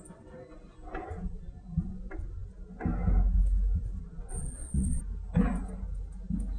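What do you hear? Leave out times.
Marker squeaking in short, high chirps on lightboard glass as symbols and a word are written.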